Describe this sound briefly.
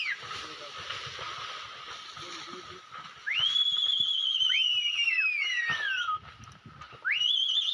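A series of high whistles. Each one rises quickly, holds.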